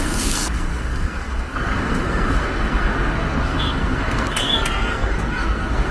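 Street ambience: a steady low rumble of road traffic with a general outdoor hum, and a few short high ringing sounds about four and a half seconds in.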